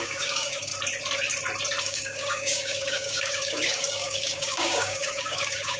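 Thick egg korma gravy simmering and bubbling in a pan with small pops, while a wooden spatula stirs it and taps the pan now and then.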